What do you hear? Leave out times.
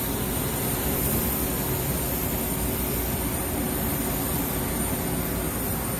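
Steady aircraft noise inside the cabin of an Airbus A318 on the ground: a high, even jet-type whine over a constant rush of air, with no change in level.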